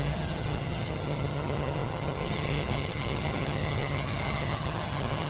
Ice Spell - Blizzard, Wind, Blast
Spell - Gout of ice and snow.
Hunting trolls since 2016!
BTC: 36C8sWgTMU9x1HA4kFxYouK4uST7C2seBB
BAT: 0x45FC0Bb9Ca1a2DA39b127745924B961E831de2b1
LBC: bZ82217mTcDtXZm7SF7QsnSVWG9L87vo23